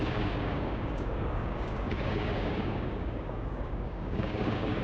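Large fireworks display: a steady barrage of many overlapping bangs and crackles with no break.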